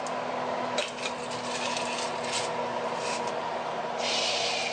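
A foil-lined salmon tray being slid onto an oven's wire rack: a sharp clink about a second in, short rustles and scrapes of foil and metal, and a longer scrape near the end, all over a steady hum.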